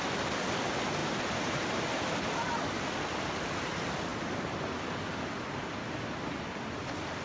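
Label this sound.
creek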